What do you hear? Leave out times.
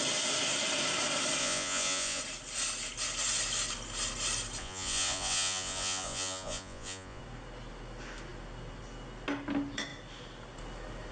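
Water poured from a pitcher into a stainless steel pot.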